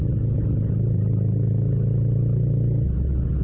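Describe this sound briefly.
Yamaha MT-07's 689 cc parallel-twin engine heard from the rider's seat while riding in traffic.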